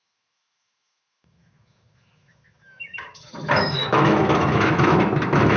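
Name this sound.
smoker lid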